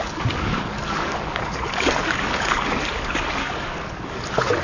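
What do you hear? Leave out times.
Wind buffeting the microphone in uneven gusts, over choppy water splashing against a kayak's hull and paddle strokes dipping in.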